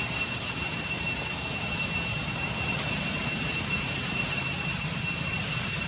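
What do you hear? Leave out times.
Cicadas droning steadily in two high, unchanging tones over a continuous low rumble.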